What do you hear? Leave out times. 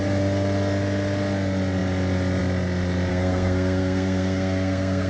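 A 2014 Arctic Cat side-by-side's engine running under way, its pitch rising and falling with the throttle.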